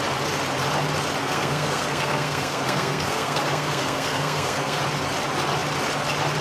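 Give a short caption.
Industrial paper-converting machine running steadily at production speed.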